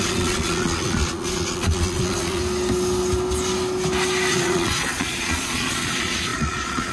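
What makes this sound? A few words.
vacuum cleaner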